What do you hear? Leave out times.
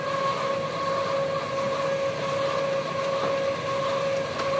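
Steady machinery drone with a constant high-pitched hum that holds one pitch throughout.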